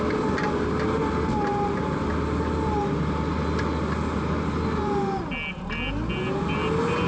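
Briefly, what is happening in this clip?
JCB backhoe loader's diesel engine running under load as it pushes sand.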